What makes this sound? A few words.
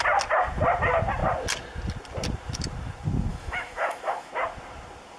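warthog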